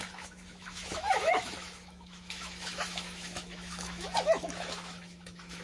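A dog splashing about in a plastic paddling pool of shallow, foamy water, with two short whining calls, one about one and a half seconds in and another around four and a half seconds in.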